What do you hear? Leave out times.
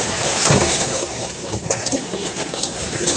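Sea water sloshing against breakwater rocks and wind on the microphone, over a steady engine drone.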